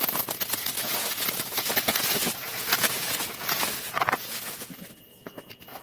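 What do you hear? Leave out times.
Plastic mailer bag and bubble wrap crinkling and tearing as a parcel is unwrapped by hand.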